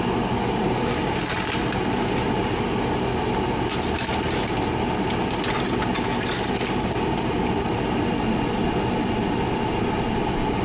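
Chicken drumettes simmering in a soy-based sauce in a frying pan: steady bubbling and sizzling, with a few louder crackles scattered through.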